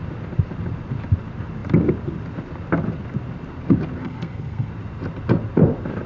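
Sharp clicks and knocks, about six spread a second or so apart, as the BMW E46's fore-aft power-seat motor is handled and fitted into the seat frame. The first and the one near the end are the loudest.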